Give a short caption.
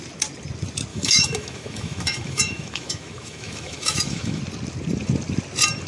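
A steel koyta (curved chopping blade) strikes rock oysters on a shore rock to break them loose: about ten sharp, irregular clacks.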